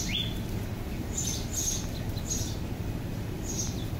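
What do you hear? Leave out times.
Small birds chirping.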